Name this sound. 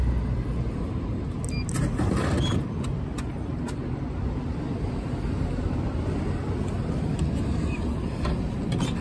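vending machine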